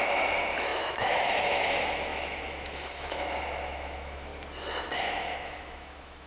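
Breathy, sighing sounds from a dark ambient horror soundtrack, three of them about two seconds apart over a low steady hum, the whole track fading out.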